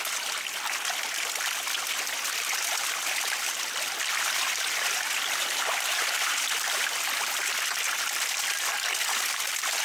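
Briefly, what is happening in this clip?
Shallow muddy water rushing and splashing steadily, broken by many small quick splashes as crowded fish, snakeheads among them, thrash in it.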